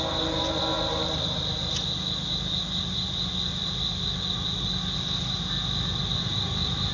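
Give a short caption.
Diesel locomotive horn of an approaching freight train.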